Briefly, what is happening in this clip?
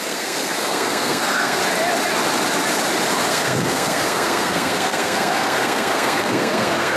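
Steady noise of sea surf and breaking waves.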